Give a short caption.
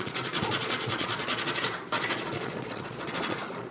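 A coin scratching the coating off a paper Million Flax scratch-off lottery card in fast, continuous strokes.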